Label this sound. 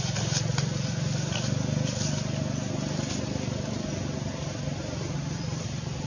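engine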